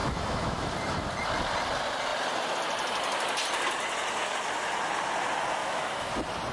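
Volvo articulated lorry with a curtain-side trailer driving slowly past at close range: a loud, steady rumble of diesel engine and tyres rolling on tarmac.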